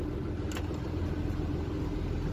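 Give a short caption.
A small fishing boat's motor running under way, over the rush of water and wind.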